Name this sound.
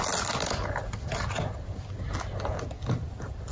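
Velcro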